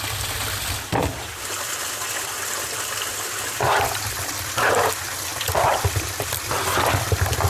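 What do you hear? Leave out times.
Food-preparation sounds cut together.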